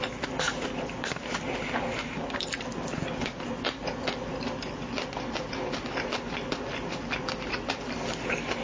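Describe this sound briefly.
A person chewing braised pig's trotters (jokbal) close to the microphone, with many small wet smacks and clicks, over a steady low hum.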